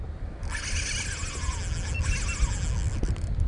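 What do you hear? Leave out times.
Wind buffeting an action camera's microphone on a boat, a low uneven rumble.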